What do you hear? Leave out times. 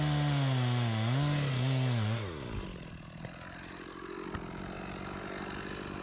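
Stihl MS 460 two-stroke chainsaw cutting through the base of a tree trunk during felling, at full throttle with its pitch wavering under load.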